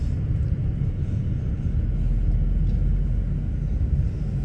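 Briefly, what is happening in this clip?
Steady low rumble of road and engine noise inside a moving bus.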